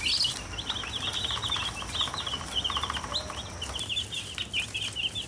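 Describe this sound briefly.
A brood of baby chicks peeping nonstop, many high, short chirps overlapping, over a steady low hum.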